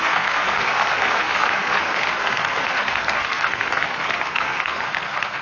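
Large audience applauding, a dense steady clapping that begins to die away near the end.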